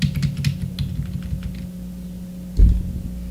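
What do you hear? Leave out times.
Computer keyboard typing.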